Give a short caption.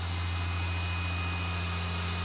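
Electric car polisher with a small foam pad, set to speed 4, running steadily on black paint to buff out holograms: a steady motor hum with a high whine.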